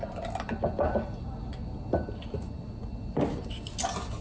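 Cardboard cream cartons being handled and set down on a kitchen counter: three light knocks, about one, two and three and a half seconds in.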